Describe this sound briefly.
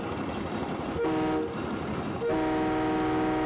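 Air horn of an MLW S-12 diesel switcher sounding a multi-note chord.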